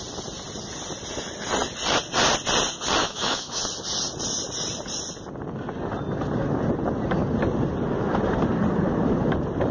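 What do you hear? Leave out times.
Three small 10¼-inch-gauge steam locomotives pull away together.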